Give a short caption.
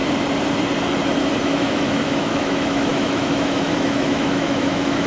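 Fire trucks' engines running steadily: a constant low hum with a fainter higher tone above it, over a steady rushing noise.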